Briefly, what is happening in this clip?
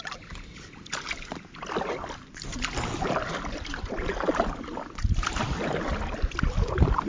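Water splashing and dripping around an inflatable kayak as the paddle works the water, with many small clicks and knocks.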